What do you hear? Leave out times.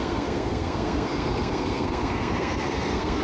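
Heavy ocean surf breaking on a sandy beach, a steady roar, with wind rumbling on the microphone.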